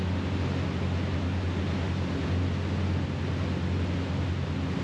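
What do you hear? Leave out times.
Harbour ferry's engines running at cruising speed, a steady low drone, over the rushing wash of the churning wake behind the stern.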